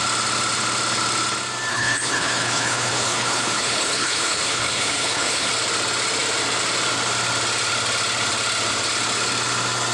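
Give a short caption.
Milling machine spindle running steadily with an end mill in aluminium, a hum under a steady whine.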